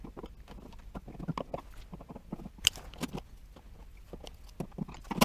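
Irregular small clicks and taps of a plastic three-gang switch wall plate being fitted over the switches and screwed on with a screwdriver, with a sharper knock about two and a half seconds in and another near the end.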